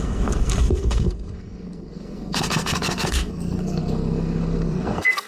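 Airsoft gun firing: a few single shots, then a rapid burst of about six shots about two and a half seconds in, over a rumbling, rustling background. Near the end, the sound drops to a few rising-and-falling chirping whistles.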